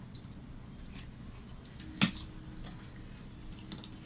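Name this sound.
cutlery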